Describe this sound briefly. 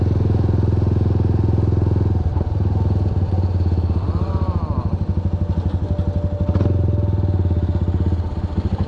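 Motorcycle engine running at a steady cruise, heard from the rider's seat, with a fast even firing pulse; the throttle eases off briefly late on.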